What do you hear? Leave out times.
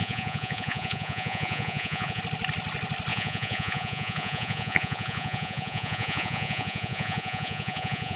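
Muddy water running steadily through a gap in a mud dam and pouring into a woven bamboo basket fish trap, with small splashes from the fish carried in the flow. A faint steady hum runs underneath.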